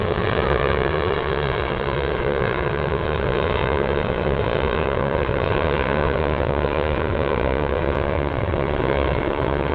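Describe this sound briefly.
Airbus A330-343 airliner with Rolls-Royce Trent 700 engines on final approach, gear down: a steady, loud jet rush with faint high whining tones through it.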